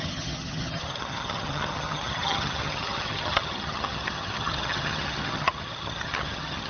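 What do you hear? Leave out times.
Chili sauce and chicken frying and sizzling in a pan on a portable gas stove, with the burner's steady hiss and spatula scrapes and clicks on the metal pan.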